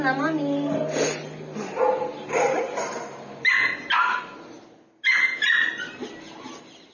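A dog whining, then short, sharp barks in two pairs, about three and a half and five seconds in.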